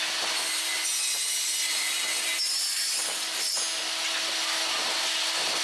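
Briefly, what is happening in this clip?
Electric woodworking machines running with a steady motor whine while cutting wood, the cutting noise changing abruptly several times.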